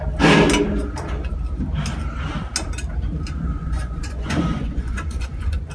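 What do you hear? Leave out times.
Small clicks and scrapes of metal lock hardware being handled and fitted against a door.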